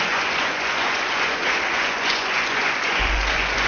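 Audience applauding steadily, a dense even clatter of many hands clapping, with a low rumble coming in near the end.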